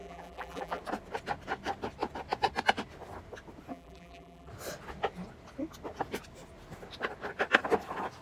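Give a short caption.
Eating sounds: a child slurping and chewing yakisoba noodles, with wooden chopsticks scraping and tapping a plastic takeout container in several runs of quick strokes.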